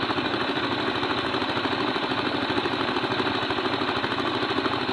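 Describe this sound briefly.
Boat engine running steadily with a rapid knocking chug.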